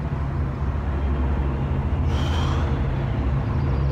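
Low steady background hum, with one short breathy exhale a little past halfway through.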